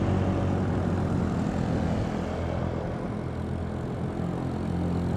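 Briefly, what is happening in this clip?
Vehicle engine running steadily on the move, with road and wind noise.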